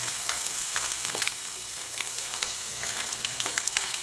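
Pan of fresh mussels cooking in their own liquid with olive oil and ginger, a steady crackling hiss with scattered sharp clicks.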